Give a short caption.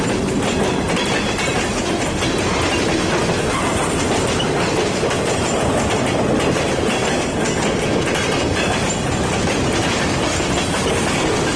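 Diesel freight locomotive's air horn, several notes sounding together in a chord.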